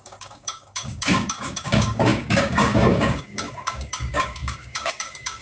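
Wire whisk beating eggs by hand in a ceramic bowl: a rapid, uneven run of clicks and scrapes as the wires strike the bowl.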